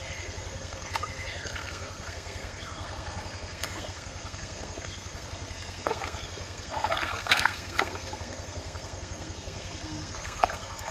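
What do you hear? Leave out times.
Hands splashing and sloshing in a shallow rocky stream while feeling among the stones for crabs, in a few short bursts.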